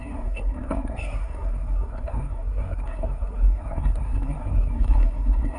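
Steady low rumble of a bicycle rolling over a bumpy grass-and-dirt trail, picked up by a bike-mounted GoPro, with one sharp click about half a second in.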